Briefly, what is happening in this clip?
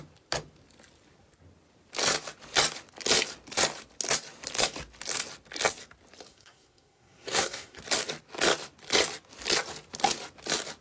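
Hands stretching, kneading and pressing slime: a soft hissing, tearing sound as it is pulled.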